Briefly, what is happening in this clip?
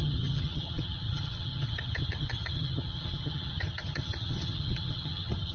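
Outdoor field ambience.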